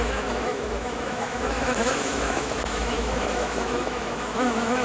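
Bees buzzing, faint, with the pitch wavering as they fly about. A single sharp click comes about halfway through.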